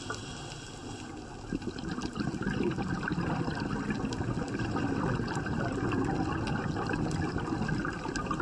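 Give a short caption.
Scuba diver breathing through a regulator underwater.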